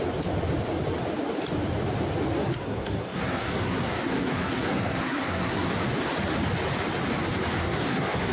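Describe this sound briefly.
A steady rushing hiss.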